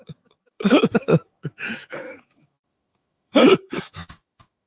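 Short non-speech vocal sounds from people in a small room, in three brief clusters with gaps between them.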